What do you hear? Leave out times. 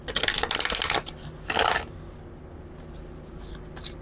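A deck of oracle cards being shuffled by hand.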